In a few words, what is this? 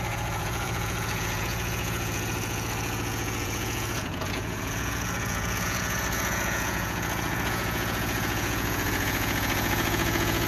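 tractor engine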